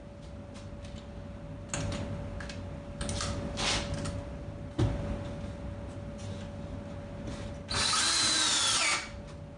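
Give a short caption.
Cordless drill driving screws into a wooden panel.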